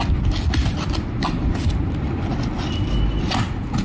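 Scissors cutting into a cardboard parcel and its packing tape, with scattered snips, scrapes and rustles of cardboard and one sharper click about three and a half seconds in.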